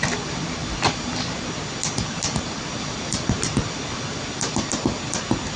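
Tactile push-button switches (12x12 mm, soldered on a perfboard) being pressed, giving short, sharp clicks in several quick runs from about two seconds in.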